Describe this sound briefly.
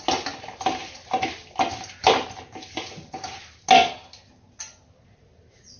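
Hand mixing chicken pieces with masala in a stainless steel bowl.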